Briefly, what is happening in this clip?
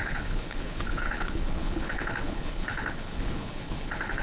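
Airsoft guns firing short bursts of automatic fire, each a rapid string of clicks.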